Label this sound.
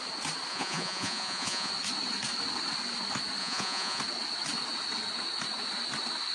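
knocks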